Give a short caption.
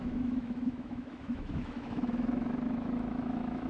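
A boat motor running with a steady hum.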